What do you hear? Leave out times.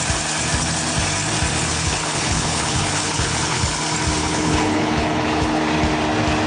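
John Deere S670i combine's 9-litre six-cylinder diesel (John Deere 6090) running steadily, a hum of several steady tones over a broad hiss with a low, uneven throb.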